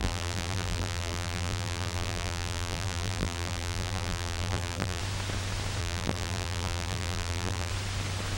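Steady hiss and low hum of an old optical film soundtrack, with a few faint scattered clicks and crackles.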